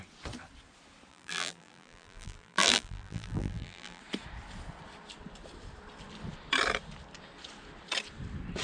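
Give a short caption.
Steel brick trowel working mortar: scooping it off a spot board and buttering bricks, heard as irregular sharp scrapes and clinks of steel on mortar and brick.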